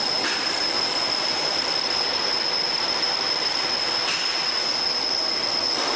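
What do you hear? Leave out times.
YFML-720 hydraulic laminating machine running, its rollers turning with a steady mechanical whir and a high, constant whine.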